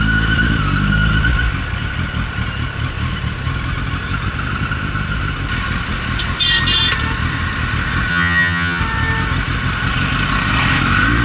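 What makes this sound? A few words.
motorcycle engine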